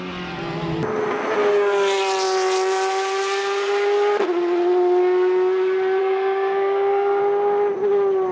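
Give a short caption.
Ferrari GT race-car V8s at full throttle. First the twin-turbo V8 of a 488 GTE passes, its pitch falling.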